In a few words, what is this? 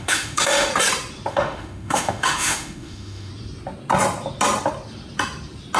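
spatula on pan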